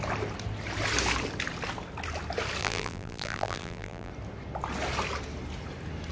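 Water trickling and splashing from an inflatable sprinkler splash pad onto wet paving, swelling in irregular surges every second or two.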